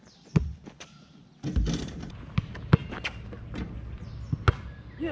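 Basketball dunk attempt on an outdoor hoop: a string of sharp knocks and thuds from the ball and the rim, the loudest about two and a half seconds in and again near the end.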